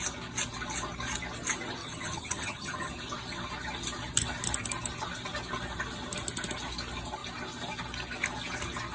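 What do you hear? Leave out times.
Rifle scope turret being turned by hand.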